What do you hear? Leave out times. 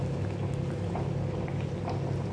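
Puris deep-frying in hot oil in a steel kadhai: a steady sizzle and crackle, with scattered light clicks of a wire-mesh skimmer against the pan, over a low steady hum.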